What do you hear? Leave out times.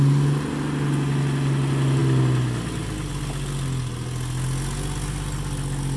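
1993 Jeep Wrangler's 4.0-litre straight-six engine running, mostly at a steady idle.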